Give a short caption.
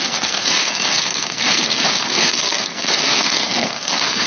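Clear plastic sleeves around bunches of hydrangeas crinkling and rustling on and off as they are handled and packed into a cardboard box.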